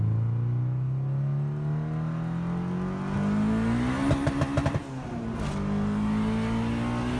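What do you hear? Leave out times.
A turbocharged Honda Civic hatchback's engine, making over 400 horsepower, pulling hard under acceleration from inside the cabin.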